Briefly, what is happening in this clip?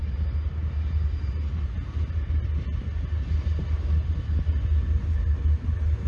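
Diesel locomotives of a KiwiRail freight train, a DL-class unit leading two DFB-class units, running as they approach. Their deep engine rumble grows louder as the train nears.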